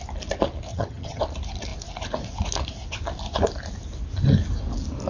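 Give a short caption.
A Staffordshire Bull Terrier chewing pieces of raw steak: faint, quick clicks and crackles of jaws and teeth, on and off.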